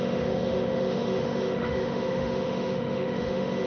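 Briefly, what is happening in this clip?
Compressed-air gravity-feed paint spray gun hissing as paint is sprayed, with several short breaks in the hiss between passes, over a steady machine hum.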